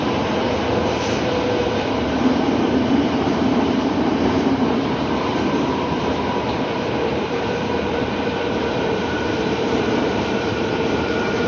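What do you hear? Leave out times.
Tokyo Metro 07 series subway train running through a tunnel, heard inside the car: a loud, steady rumble of wheels on rail with several whining tones that slowly fall in pitch as the train slows toward the next station.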